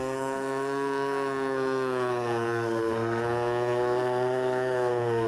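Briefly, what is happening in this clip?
Large two-stroke chainsaw.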